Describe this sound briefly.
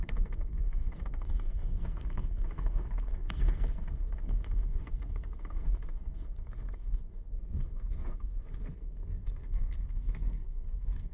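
Vehicle cabin noise from driving slowly over a rough dirt two-track.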